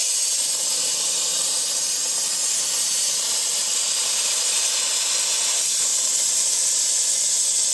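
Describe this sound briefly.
Blue Elephant ELE1530 CNC plasma cutter's torch cutting steel plate.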